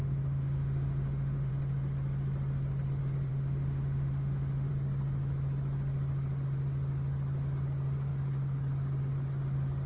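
Robinson R44 helicopter's six-cylinder Lycoming piston engine and rotors running, heard from inside the cabin as a loud, steady drone.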